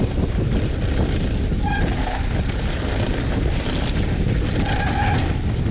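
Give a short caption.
Wind buffeting the microphone and a mountain bike's tyres rolling fast over loose, dusty dirt singletrack.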